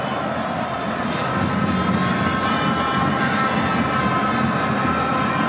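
Football stadium crowd: a steady, unbroken din with several held tones running through it.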